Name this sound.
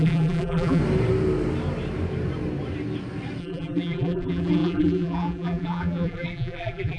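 race car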